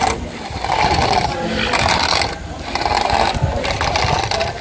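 Two small DC motors with reduction gearboxes driving a wheeled robot car across concrete, whirring in stretches broken by short pauses.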